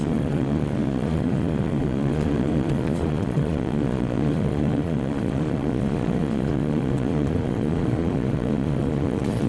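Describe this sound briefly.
Steady cabin noise inside an Airbus A319-131 airliner: an even rush of air and the drone of its IAE V2500 turbofan engines.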